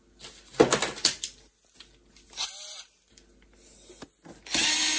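A couple of knocks about a second in as the cassette deck is handled on the bench. Near the end a power screwdriver starts whirring steadily, backing out the screws of the deck's bottom cover.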